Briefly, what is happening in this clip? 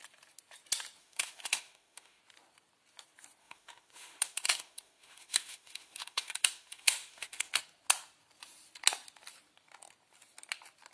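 Hard plastic parts of a toy ball pistol clicking and snapping as they are fitted back together by hand: a long run of irregular sharp clicks.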